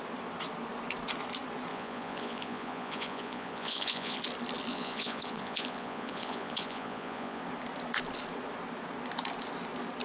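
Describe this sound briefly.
Foil booster-pack wrappers of 1996 Magic: The Gathering Alliances packs crinkling and crackling in irregular bursts as the packs are lifted out of the box and handled, over a steady low hum.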